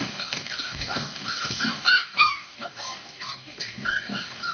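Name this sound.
puppy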